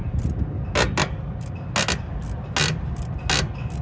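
Hand ratchet wrench clicking in short bursts, roughly once a second, as it works a bolt on a semi truck's suspension, over a steady low rumble.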